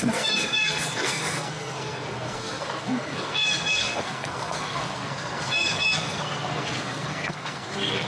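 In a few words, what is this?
monkey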